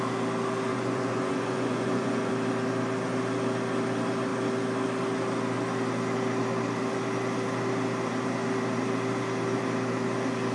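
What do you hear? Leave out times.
Steady hum and whir of a running reef aquarium's equipment, holding a few steady tones over a soft hiss.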